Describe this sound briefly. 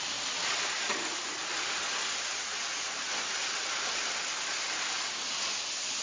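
Steady hissing and running noise of an automatic motor oil bottle filling line, with compressed air from its pneumatic parts.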